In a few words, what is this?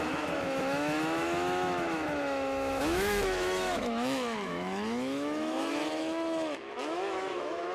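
motorcycle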